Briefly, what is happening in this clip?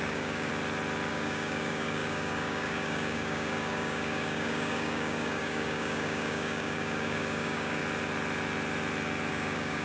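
Paramotor engine and propeller running steadily under power in flight.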